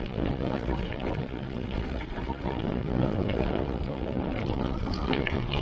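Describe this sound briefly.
Riding a bicycle.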